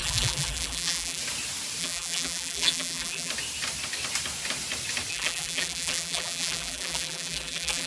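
Soft, irregular clicks and ticks, a few a second, from a pet mongoose mouthing a finger held right at the microphone. A low handling rumble sounds in the first second.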